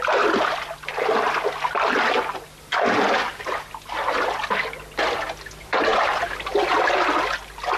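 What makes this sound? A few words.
water splashing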